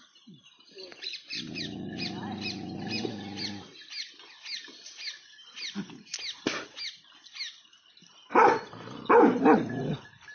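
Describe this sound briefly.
A Rottweiler barking.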